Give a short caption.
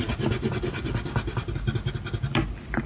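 Yellow coloured pencil scratching faintly across coloring-book paper in quick back-and-forth strokes.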